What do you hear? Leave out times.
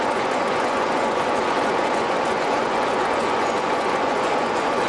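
Class 47 diesel locomotive's Sulzer twelve-cylinder engine idling steadily while the locomotive stands still.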